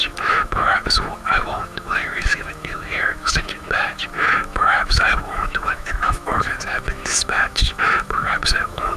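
A person whispering steadily, with many short sharp clicks scattered through it.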